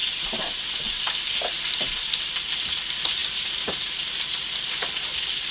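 Oil sizzling and crackling in a frying pan on a gas stove, a steady hiss with scattered small pops, and a few soft knocks of kitchen handling.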